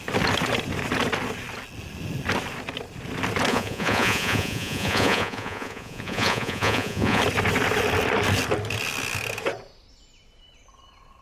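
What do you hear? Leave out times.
Full-suspension mountain bike riding fast down a dirt trail: tyres crunching over dirt and roots, with irregular knocks and rattles from the bike.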